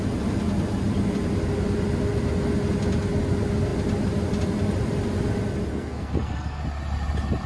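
New Holland combine running under load while its unloading auger empties corn into a grain cart, heard as a steady engine hum with a steady whine. About six seconds in the whine stops and the sound turns to a lower engine rumble with scattered clicks and knocks.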